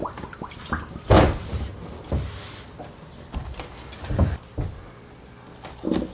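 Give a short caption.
Scattered knocks and thumps as a gutted red sea bream is handled over a steel sink and wooden cutting board.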